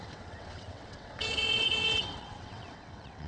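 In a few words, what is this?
vehicle horn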